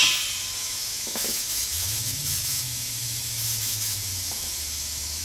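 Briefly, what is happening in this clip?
Airbrush spraying acetone through to flush out matte black DuraCoat.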